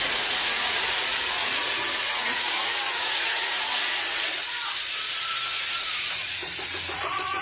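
Steady loud hiss, even and unbroken, with faint wavering tones underneath.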